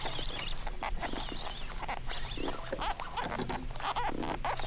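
Fishing reel working against a hooked fish, line being reeled in or pulled off the drag: a rapid, uneven run of clicks and rasps.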